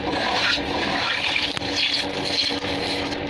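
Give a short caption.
Wood lathe running with a steady hum while a hand turning tool cuts the spinning wood blank, a continuous shaving, scraping sound.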